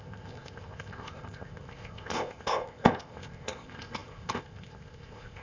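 Beef stew simmering in a stainless steel pan, stirred with a metal spoon. The spoon clinks and scrapes against the pan in a quick run of six or seven knocks between about two and four seconds in.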